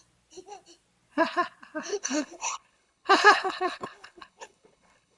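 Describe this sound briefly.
Laughter in short runs of quick repeated syllables.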